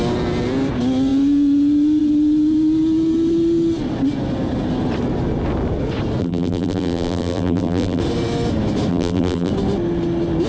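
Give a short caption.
Yamaha Banshee 350 quad's two-stroke twin engine run hard through the gears.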